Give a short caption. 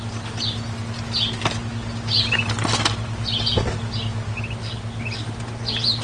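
Muscovy ducklings peeping.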